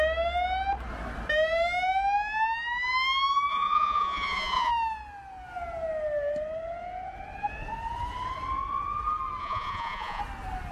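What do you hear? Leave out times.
Emergency vehicle siren.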